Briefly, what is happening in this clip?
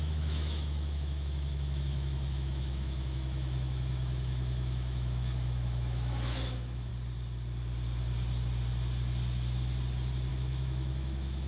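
A road vehicle's engine running steadily while driving, heard from inside the cab as a strong low drone.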